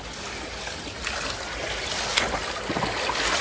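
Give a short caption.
Swimming-pool water sloshing and splashing steadily, with a couple of louder splashes later on.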